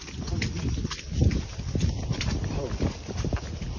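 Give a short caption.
Horses walking on a grassy dirt trail: soft, uneven hoof footfalls.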